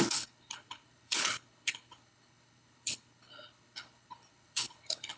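Typing on a computer keyboard: short clusters of keystrokes with pauses and single taps between them, and a denser run near the end.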